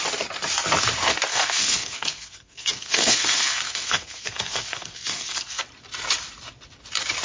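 Sheets of paper rustling as a stack of journal pages is handled and leafed through, in irregular bursts, the loudest about three seconds in.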